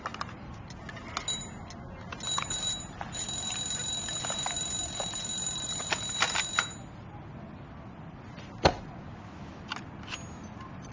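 A high, trilling ring that lasts about four seconds, set among small clicks and handling sounds, with one sharp click later on.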